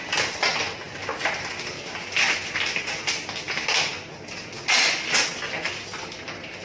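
Plastic bag crinkling and rustling as it is cut open with a kitchen knife and handled: a string of short crackles, the loudest about four and a half seconds in.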